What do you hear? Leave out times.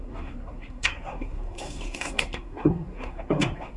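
A person biting and chewing food, with crunching and many small clicks throughout.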